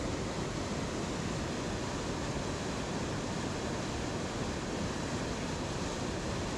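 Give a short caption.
Rushing white water of the Krimml falls and the fast mountain river below them.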